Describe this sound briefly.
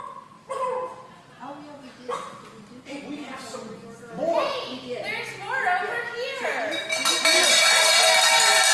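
A person imitating a chicken: shorter clucking cries.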